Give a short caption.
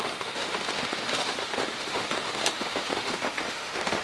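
Heavy rain falling steadily, with sharp metallic clicks and clatters from a folding steel camp table with a mesh-top panel being unfolded and its legs locked.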